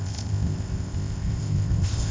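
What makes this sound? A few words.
wind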